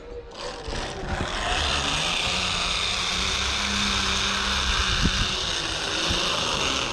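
Zipline trolley pulleys running along the steel cable: a steady whirring hiss with a low hum under it. It builds over the first couple of seconds and eases slightly near the end.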